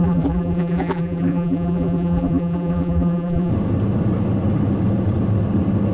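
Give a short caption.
Steady hum of an idling vehicle engine and air-conditioning blower inside a parked truck's cab, unchanging throughout, with a few faint clicks.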